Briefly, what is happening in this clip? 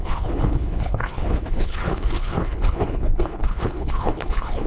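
Shaved ice being chewed close to the microphone.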